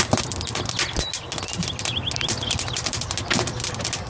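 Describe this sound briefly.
Wood fire crackling in a mesh-screened fire pit.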